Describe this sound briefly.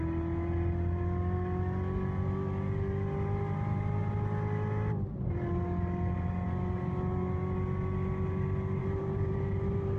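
The 2015 Corvette Z06's supercharged V8 is pulling hard at full throttle, heard from inside the cabin.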